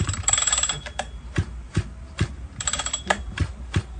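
Mitsubishi TL33 33 cc two-stroke brush-cutter engine being turned over by hand for a compression check, which the seller calls excellent: a knock at the start, then steady clicking about two to three times a second with a few short hissing puffs.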